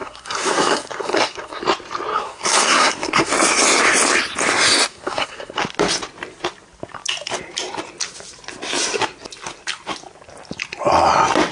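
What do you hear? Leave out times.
A man chewing ripe kimchi close to the microphone.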